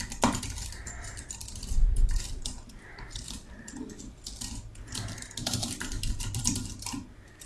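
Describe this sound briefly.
Typing on a computer keyboard: an uneven run of keystroke clicks with short pauses, and a few heavier thumps among them.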